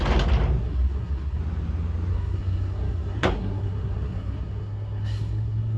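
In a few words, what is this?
dump truck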